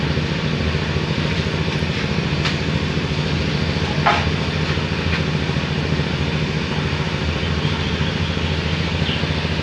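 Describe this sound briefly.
Steady low hum throughout, with a few short sharp clinks of fired clay roof tiles being set onto a stack.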